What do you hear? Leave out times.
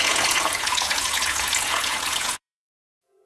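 Kitchen tap running a steady stream into a water-filled bowl, splashing over Cubanelle peppers as they are rinsed.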